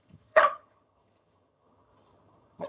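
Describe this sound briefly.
Dachshund barking in short single barks.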